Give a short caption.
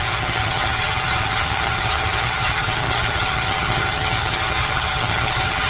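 Steady low hum and hiss with a faint constant high whine, the noise floor of an old silent 16mm film's transfer to tape.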